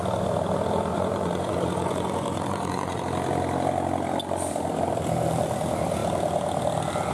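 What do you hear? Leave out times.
Heavy trailer truck's diesel engine running steadily at low revs under a heavy load while climbing a steep, winding grade.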